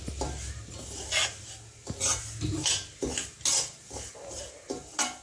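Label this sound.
spoon stirring pan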